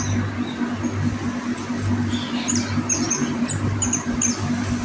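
Metal crochet hook drawing yarn through stitches: a scatter of small, high squeaks and scratchy ticks as the hook catches and pulls the loops, over a steady low hum.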